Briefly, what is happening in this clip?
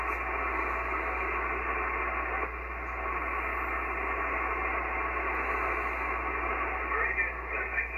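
Steady hiss of radio band noise from an ICOM IC-7300 HF transceiver's speaker, with no clear station coming through.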